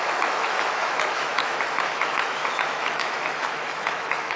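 Audience applauding, many separate claps, thinning slightly toward the end, over a steady low electrical hum.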